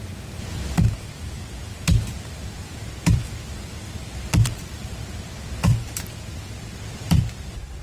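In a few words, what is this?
wood chopping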